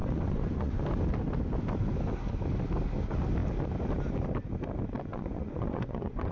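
Wind buffeting the phone's microphone at the side window of a moving car, with the car's road noise underneath; it eases slightly near the end.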